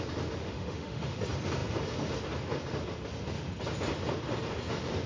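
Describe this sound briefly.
Freight train boxcars rolling past.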